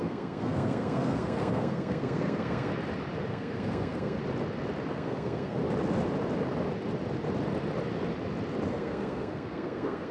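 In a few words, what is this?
jet engine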